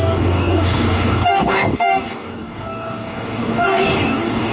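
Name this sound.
train crossing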